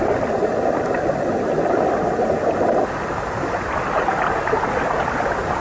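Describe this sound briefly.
Underwater water ambience.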